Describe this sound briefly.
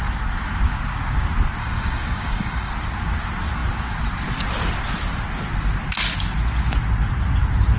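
Wind rumbling on the microphone with a thin, steady high insect drone.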